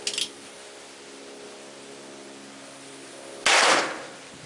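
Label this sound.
pistol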